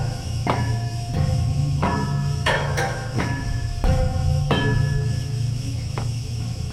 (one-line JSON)
{"title": "Epar.Od. Mourtzanas-Anogion, Garazo, Greece - Metallic door playing", "date": "2017-08-12 14:52:00", "description": "Playing with the dynamics of a metallic door.", "latitude": "35.35", "longitude": "24.79", "altitude": "252", "timezone": "Europe/Athens"}